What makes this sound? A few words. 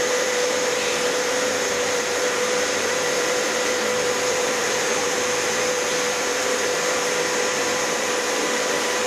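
hydraulic elevator pump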